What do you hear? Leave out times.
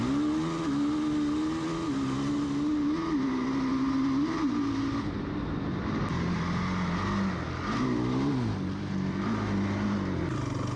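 Honda TRX450ER sport quad's single-cylinder four-stroke engine under hard riding, its note climbing through the revs, dropping back at each shift and easing off between pulls.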